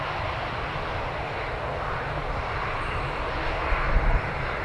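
Jet engines of an Airbus A319 airliner running as it rolls out along the runway after landing: a steady, wide rush of engine noise over a low rumble. A brief low rumble swells about four seconds in.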